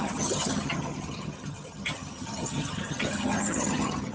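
Sliced chips deep-frying in a large iron kadai of hot oil, the oil sizzling and bubbling steadily, with a few light clicks, about two and three seconds in.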